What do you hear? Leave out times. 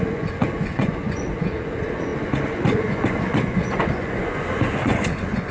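Electric multiple-unit passenger train running past, its wheels clicking over the rail joints in a steady clickety-clack over a low hum.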